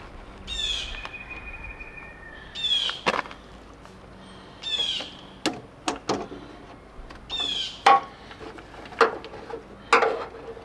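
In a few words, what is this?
bird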